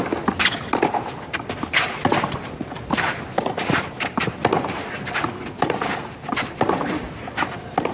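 Tennis rally on a clay court: sharp racket-on-ball hits and ball bounces about once a second, with the players' footsteps on the clay between the shots.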